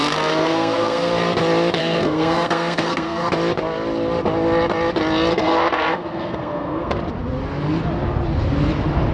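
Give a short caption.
Hyundai Genesis Coupe drift car's twin-turbocharged 3.8-litre V6 revving up and down through a drift.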